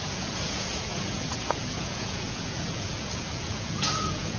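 Steady outdoor background hiss with a few faint clicks, and one brief high-pitched squeak about four seconds in.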